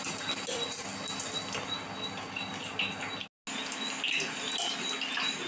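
Batter-coated bread pakoras deep-frying in hot oil, sizzling steadily with scattered small crackles and pops. The sound cuts out briefly a little past halfway.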